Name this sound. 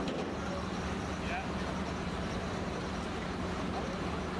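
vehicle engine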